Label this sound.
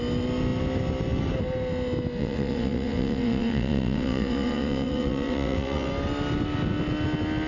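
motorcycle engine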